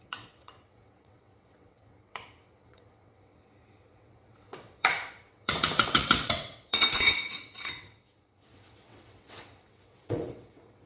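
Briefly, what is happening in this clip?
Metal spoon clinking and scraping against a metal cooking pot and a glass baking dish as sauce is spooned out. A few single clinks come first.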